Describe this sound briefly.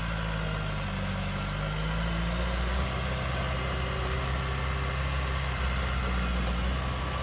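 Heavy diesel engine of earthmoving machinery running steadily at a low, rumbling pitch.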